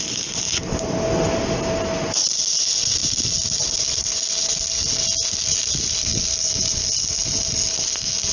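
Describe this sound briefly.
Stick (manual arc) welding with a rod electrode on steel.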